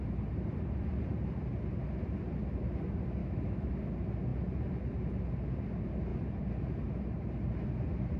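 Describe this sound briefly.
Car cruising at motorway speed: steady tyre and road noise with engine hum, heaviest in the low end and unchanging throughout.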